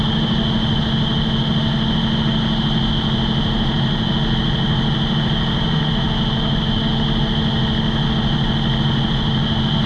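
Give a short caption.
Gyrocopter engine and propeller running steadily in flight, heard from on board: an even, unchanging drone at constant power.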